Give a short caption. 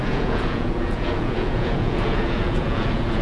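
Jet airliner climbing away after takeoff, its engines giving a steady, even noise.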